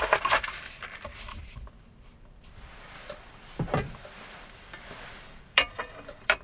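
A thin plastic sheet crinkling as it is handled and laid on a wooden cutting board, then a dull thud about three and a half seconds in. Two sharp clacks near the end as a black tray is set down on a wooden table.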